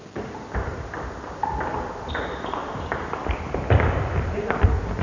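Table tennis rally: rapid, irregular clicks of the ball on the bats and the table, starting a moment in, with footsteps and short shoe squeaks on the wooden hall floor.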